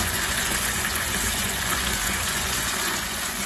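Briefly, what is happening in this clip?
Spicy stir-fried pork and vegetables sizzling steadily in a frying pan.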